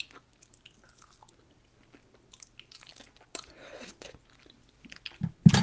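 Close-miked chewing of barbecue food: soft wet mouth clicks and crackles, with a louder thump near the end.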